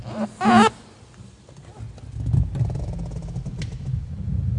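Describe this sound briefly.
Handling noise from someone moving about inside the car.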